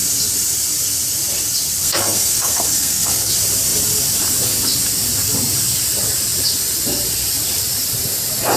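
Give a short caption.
A steady high hiss, typical of compressed air from a paint spray gun.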